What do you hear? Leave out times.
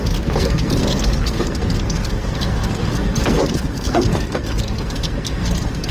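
Safari vehicle driving over a rough track: a steady low rumble with frequent small rattles and knocks.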